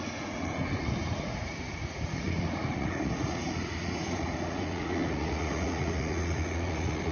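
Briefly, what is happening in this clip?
High-pressure washer jet spraying water against a truck's steel tipper body, wheels and chassis.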